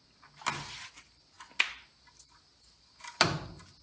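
Stiff electrical cable wires being handled and bent at a plastic outlet box: a few short scrapes and a sharp click, then a louder thump near the end.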